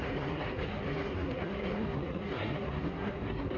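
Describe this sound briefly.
Wind rushing over a motorcycle-mounted action camera at road speed, with engine and tyre noise beneath.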